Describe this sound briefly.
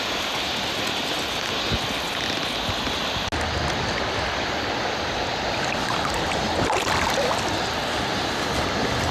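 A shallow, stony river running steadily, a constant rush of flowing water.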